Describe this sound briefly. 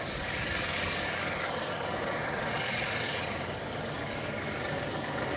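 1968 Mitsubishi-built Dj class diesel-electric locomotive: first its engine running steadily as heard from inside the cab.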